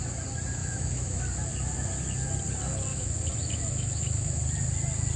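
Steady high-pitched chorus of insects over flooded rice paddies, with a steady low rumble underneath and a few faint short calls scattered through it.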